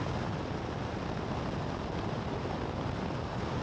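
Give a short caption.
Steady wind rush on the microphone mixed with the running and tyre noise of a motorcycle riding at road speed, about 50 to 75 km/h, through curves.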